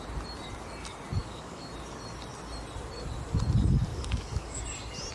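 Outdoor ambience: faint high bird chirps over a low rumble, with short low rustling bursts about one and a half seconds in and again about four seconds in.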